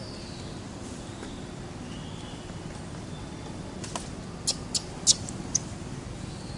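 Outdoor background with a steady low rumble, and a quick run of about five sharp clicks or crackles around the middle. Faint high chirps come and go.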